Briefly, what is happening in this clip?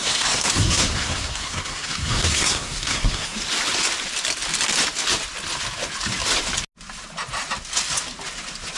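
Goats pulling and chewing leaves off fresh leafy fodder branches in a wooden rack, the leaves rustling and crackling irregularly.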